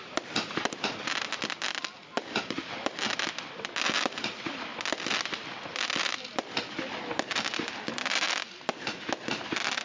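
Weco Polaris 9-shot category 2 firework battery firing: aerial shots burst into crackling stars, a rapid run of many sharp cracks over stretches of hiss.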